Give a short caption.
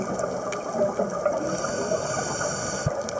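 Scuba diver breathing through a regulator underwater.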